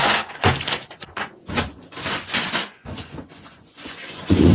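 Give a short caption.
Hard plastic CGC comic slab cases and their packing being handled.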